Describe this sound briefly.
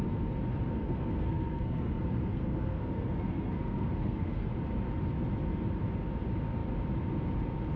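Airliner cabin noise during a jet landing.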